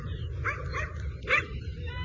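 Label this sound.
dog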